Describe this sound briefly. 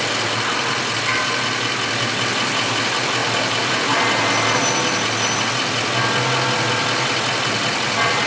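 Large armoured limousine rolling slowly to a stop, its engine and tyres a low steady rumble under steady outdoor background noise.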